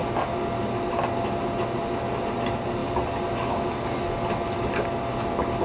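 Leonberger licking a bare foot: irregular tongue clicks and smacks, a few a second, over a steady background hiss.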